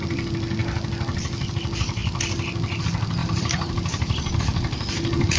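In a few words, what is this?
engine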